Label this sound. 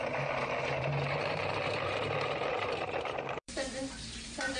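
toy truck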